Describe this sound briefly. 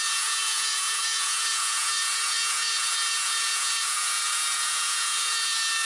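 Handheld electric carving tool running at a steady high whine, its bit grinding and rounding off the chopped top of a ficus trunk.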